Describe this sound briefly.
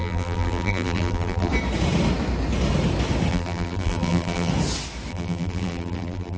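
Double-stack intermodal freight train passing close by.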